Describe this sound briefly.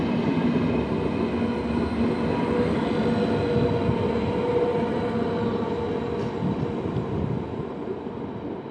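Stadler KISS double-deck electric multiple unit rolling past on the rails, with the steady rumble of wheels on track and electric whines above it.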